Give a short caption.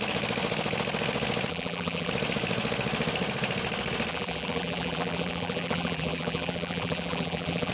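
Small engine of a skid-mounted fire pump unit running steadily.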